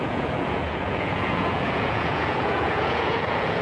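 Street traffic noise: a steady rumble and hiss of motor vehicles that swells a little in the middle.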